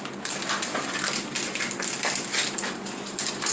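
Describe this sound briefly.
Trading cards and their packaging being handled on a playmat: light rustling and soft clicks, on and off.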